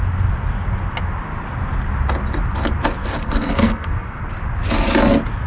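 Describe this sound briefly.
Utility knife cutting and scraping at van floor carpet that seems to be glued down, with small scratchy clicks and a few louder rasps.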